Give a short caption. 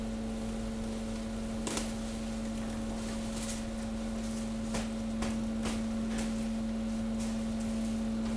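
Hydraulic press working at 190 bar while crushing industrial waste.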